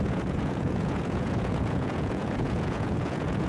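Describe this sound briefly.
Wind rushing through the open door and window of a small high-wing light aircraft in flight, over the steady drone of its piston engine.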